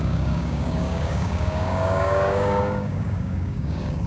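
Subaru WRX's turbocharged flat-four engine accelerating away down the road, a steady low rumble with a tone that rises in pitch a little past the middle.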